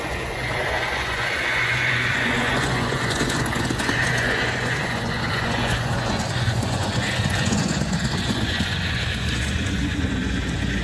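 N gauge model Class 47 locomotive running along the track hauling coaches. Its small motor gives a steady whine, with light clicking of the wheels over the rails.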